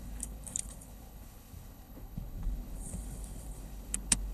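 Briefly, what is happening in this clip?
Car interior while queuing in traffic.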